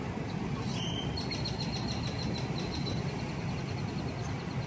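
Steady road noise of a line of police vehicles driving slowly past. About half a second in, a run of rapid high-pitched chirps repeats for a couple of seconds over it.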